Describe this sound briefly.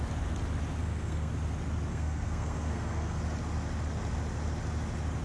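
Diesel engine of a passing inland cargo barge: a steady low drone.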